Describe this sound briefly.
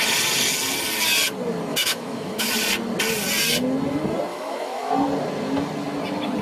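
Cordless drill-driver run in four short bursts.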